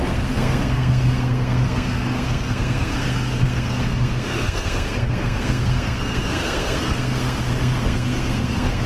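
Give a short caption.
Wind and airflow rushing loudly over the onboard microphone of an Art-Tech Diamond 2500 radio-controlled electric motor glider in flight. Under it runs the steady low drone of its electric motor and propeller.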